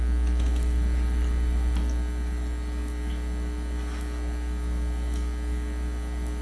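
Steady low electrical hum, mains hum picked up by the recording microphone, with a few faint clicks and no speech.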